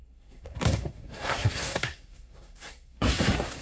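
A large plastic storage tote being handled: its lid closed and the tote shoved across a concrete floor, in two clattering, scraping bouts, about half a second in and again about three seconds in.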